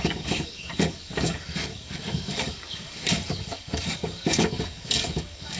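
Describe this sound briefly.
Irregular metallic clicks and knocks from a steel scissor car jack being handled and adjusted.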